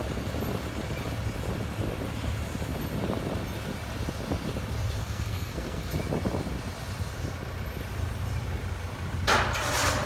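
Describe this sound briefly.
Mobile crane's diesel engine running steadily as it lifts a catamaran.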